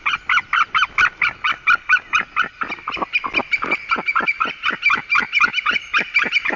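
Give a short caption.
White-tailed eagles calling.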